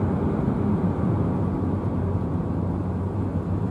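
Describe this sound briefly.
Jet engine noise from a Boeing 777-300 rolling out on the runway after touchdown: a steady rushing rumble that grows a little louder.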